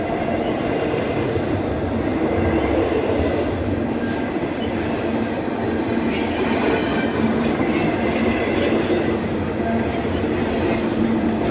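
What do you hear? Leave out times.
Double-stack intermodal freight cars rolling past.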